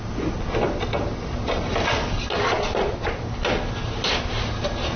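Wooden well-divider slats of a quadratic diffuser knocking and scraping as they are slid into the slots of the wooden frame, a dry fit without glue: a dozen or so irregular knocks.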